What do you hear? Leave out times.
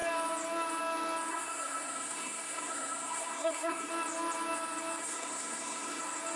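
CNC router spindle running with a small end mill milling a 10 mm aluminium plate: a steady whine with a high hiss over it.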